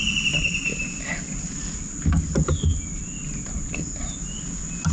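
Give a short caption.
Knocks and clunks of fishing gear handled in a small boat.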